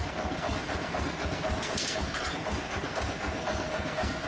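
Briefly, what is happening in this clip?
Log bandsaw mill machinery running unloaded: a steady hum over a fast, even low throb.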